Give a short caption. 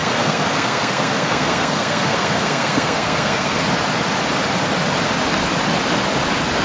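Frying in a small pan on an Iwatani compact cassette-gas burner: a steady hiss of bread toasting in oil over the flame.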